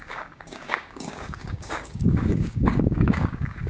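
Footsteps crunching on gravel as people walk, a string of short steps. In the second half comes a louder low rumble on the microphone lasting about a second.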